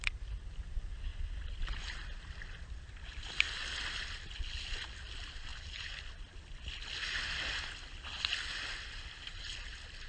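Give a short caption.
RIB boat under way: its engine gives a steady low drone.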